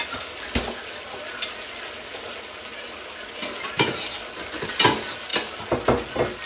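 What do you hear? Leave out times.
Two pans on the stove, a tomato sauce with gurnard and cuttlefish and a fish broth, sizzling and simmering with a steady hiss. Scattered clinks and knocks of utensils against pots and dishes come throughout.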